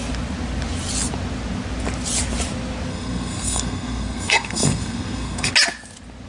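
English bulldog puppy giving a few short, sharp yaps in the second half, the last ones high and pitched, over a steady low hum.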